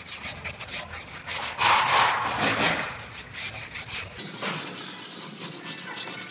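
Hand sanding block with 320-grit sandpaper rubbing back and forth over primer on a car's quarter panel, a dry scratchy rasp, loudest for about a second around two seconds in. Hands also brush across the panel.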